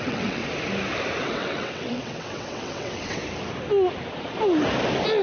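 Small waves of the Gulf of Mexico breaking and washing up onto a sandy beach: a steady rush of surf. A voice cuts in briefly near the end.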